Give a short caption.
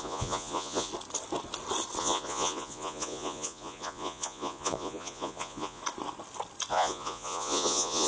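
A person eating noisily: wet chewing and smacking on braised pork knuckle, with crunchy bites into a raw red onion, as a run of irregular bites and clicks.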